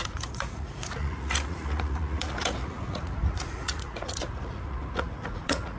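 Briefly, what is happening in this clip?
Scattered sharp clicks and small knocks of a hose-removal tool and plastic vacuum-line connectors being worked off the nipples of a Mercedes W140/C140 PSE central-locking vacuum pump.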